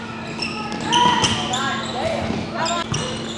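A basketball bouncing on a hardwood gym floor during a game, with players' voices in the background.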